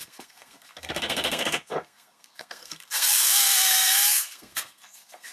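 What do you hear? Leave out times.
Electric drill boring holes through wooden knife-handle scales for the handle pins.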